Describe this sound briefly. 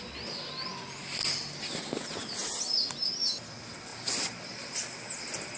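Small birds chirping repeatedly in short quick calls.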